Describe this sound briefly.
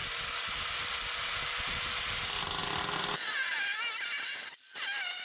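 Warrior angle grinder with a 4-inch steel-cutting cut-off wheel slicing through a snowmobile's aluminum tunnel: a very loud, wavering, high-pitched screech of wheel on metal. The sound dips out briefly several times as the wheel is lifted and set back into the cut.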